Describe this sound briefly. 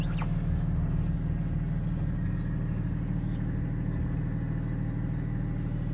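2021 Porsche 718 Spyder's 4.0-litre flat-six idling steadily, heard from inside the cabin.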